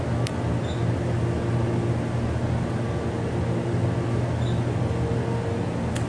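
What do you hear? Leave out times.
Hydraulic elevator's pump motor running with a steady low hum as the car rises, heard from inside the cab.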